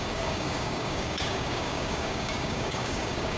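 Metal utensils clinking at a teppanyaki griddle: one sharp clink about a second in, then two lighter ticks, over a steady background noise.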